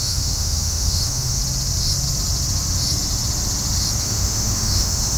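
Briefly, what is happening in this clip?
Steady high-pitched chorus of insects.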